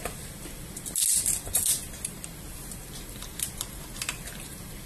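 Cooked king crab shell cracking and snapping as a leg piece is broken apart by hand. A few sharp, crisp cracks fall in the first two seconds, the loudest about a second in, followed by faint small clicks.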